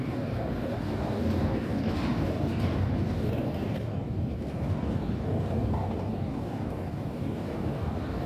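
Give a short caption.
Freight train wagons passing close by: steel wheels running steadily on the rails, with occasional clicks over the track.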